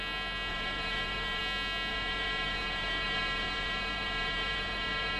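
TIG welding arc on stainless (chrome-nickel) steel, with filler rod fed by hand: a steady electric buzz with many even overtones, which cuts off abruptly at the very end as the arc is stopped.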